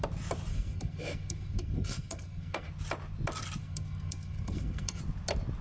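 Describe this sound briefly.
Steel trowels scraping and tapping mortar and concrete blocks: irregular scrapes and sharp clicks throughout, over a steady low machine hum.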